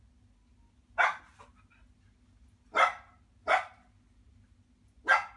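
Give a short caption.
A dog barking.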